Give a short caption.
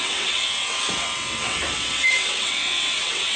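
Electric hair clipper running with a steady buzz while short hair is trimmed.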